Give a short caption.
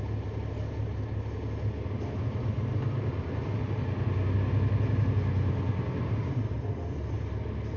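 Inside a 2011 NABI 416.15 transit bus on the move: its Cummins ISL9 diesel engine runs with a steady low drone.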